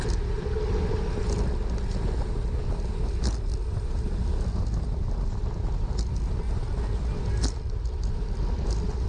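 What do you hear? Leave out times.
Wind buffeting a helmet- or bike-mounted GoPro microphone as a bicycle rides at speed: a loud, steady, low rumble with scattered small clicks and ticks.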